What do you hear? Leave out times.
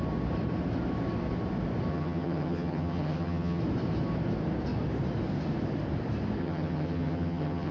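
Steady low rumble and hum of cruise ship engines and machinery.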